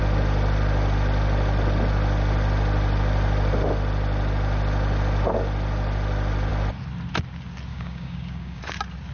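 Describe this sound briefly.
Kubota compact tractor's diesel engine idling steadily.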